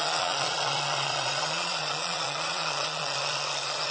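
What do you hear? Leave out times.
Farm-stock pulling tractor's diesel engine under full load hauling a pulling sled: the note climbs as it launches.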